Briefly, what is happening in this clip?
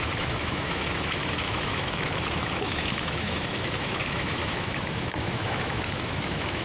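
Light rain pattering: a faint steady hiss with scattered drops ticking, a few of them louder single taps.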